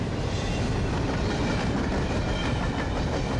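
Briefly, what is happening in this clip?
Double-stack intermodal freight train's container well cars rolling past close by: a loud, steady rumble and clatter of steel wheels on the rails.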